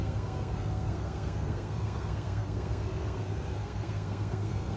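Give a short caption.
Steady hum and hiss of a paint spray booth: fans running while a compressed-air spray gun sprays a gloss coat of white paint onto a motorbike body panel. The low hum and the hiss stay even throughout.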